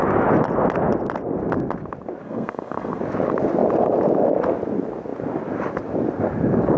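Snowboard riding through deep powder snow, heard up close from a body-mounted camera: a rushing hiss of the board and spraying snow that rises and falls, with many sharp clicks and taps over it.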